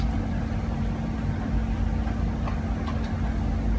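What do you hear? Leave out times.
Steady low hum of laboratory equipment with a faint constant tone, broken by a handful of light clicks as gloved hands handle the small metal pipe fittings.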